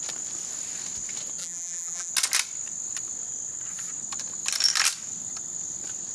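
Insects, likely crickets, chirring steadily in a high, thin, even band. Two short clusters of sharp clicks come about two and four and a half seconds in, from handling at the shooting bench.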